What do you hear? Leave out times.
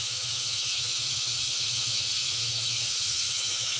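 Chopped tomatoes and ginger sizzling in ghee in an aluminium pressure cooker.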